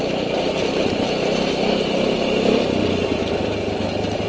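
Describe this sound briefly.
KTM enduro dirt bike engine running as the bike rides a gravel trail, its pitch rising and falling with the throttle, with a few sharp clatters from the trail.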